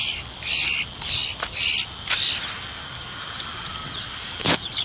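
Young sparrows chirping, about six short high calls roughly two a second, which stop after about two and a half seconds; one sharp click near the end.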